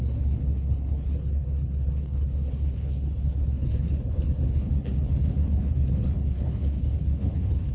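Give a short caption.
Steady low rumble of the Bernina Express, a red Rhaetian Railway train, running along the track, heard from inside a passenger carriage.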